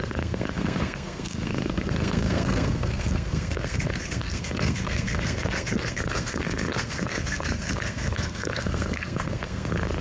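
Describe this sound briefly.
Domestic cat purring close to the microphone, a steady low rumble, with many small wet clicks from its tongue licking an ice cream bar.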